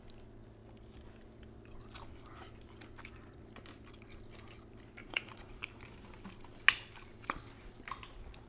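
Close-up chewing and the crackle of boiled king crab leg shells being broken apart by hand, with scattered sharp clicks, the sharpest about six and a half seconds in.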